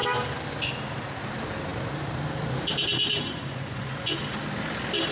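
Street traffic: cars and a motorcycle running past with a steady low rumble. A rapid burst of sharp clicks comes about two and a half seconds in, and two single clicks come near the end.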